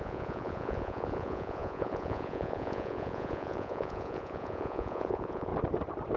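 Several Jeeps driving along a gravel road, their engine and tyre noise mixed with wind rumbling on the microphone.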